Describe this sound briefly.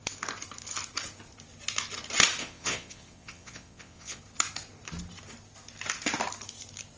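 Plastic packaging crinkling and rustling in the hands as a phone case is unwrapped and lifted out of its clear plastic tray, with irregular crackles.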